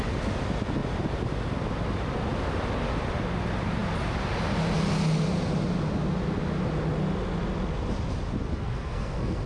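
Car driving on city streets: a steady low rumble of road and wind noise. A vehicle's engine hum swells about halfway through and is loudest near the middle before fading.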